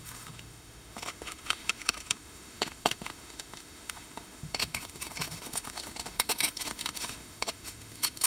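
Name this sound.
clatter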